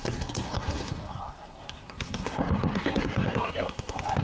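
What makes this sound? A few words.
paintball marker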